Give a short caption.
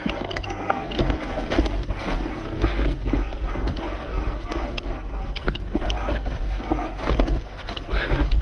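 Mountain bike riding down a dirt woodland trail: tyre noise on the dirt with frequent knocks and rattles from the bike over bumps, and low wind rumble on the microphone.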